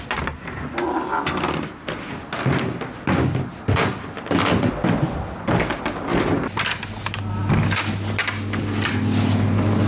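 Footsteps with a string of irregular knocks and thuds from doors and carried bags, the loudest right at the start. A steady low hum comes in about six and a half seconds in.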